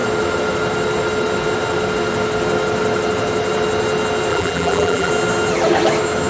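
Stepper motors of a homemade CNC router driving the gantry carriage at 42 inches per minute with no dampers fitted: a steady whine made of several held tones. About six seconds in the pitch dips sharply and climbs back as the axis slows and picks up again.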